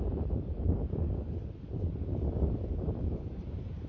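Wind buffeting the microphone outdoors: an uneven, gusting low rumble.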